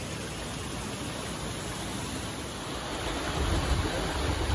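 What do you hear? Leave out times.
Water rushing and splashing over rocks at the lip of a rock-pool cascade, a steady hiss.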